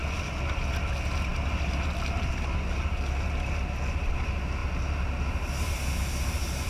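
Fishing boat's engine running steadily under way, with wind buffeting the microphone. A short hiss sounds about five and a half seconds in.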